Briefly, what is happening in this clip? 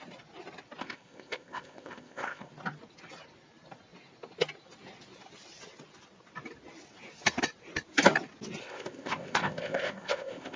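Hands handling a trunk/fuel-door release cable, making scattered clicks, taps and rustles as it is fed along the trunk lid and into the trunk.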